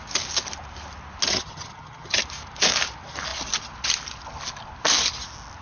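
Thin ice on a frozen puddle cracking and crunching under a shoe pressing on it: a series of sharp, irregular cracks, the loudest about five seconds in. The ice is thin, with water still under it.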